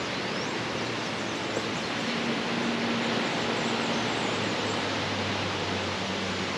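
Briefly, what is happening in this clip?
Steady rushing noise of water, surf and rain.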